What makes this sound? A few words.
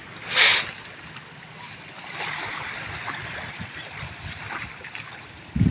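wind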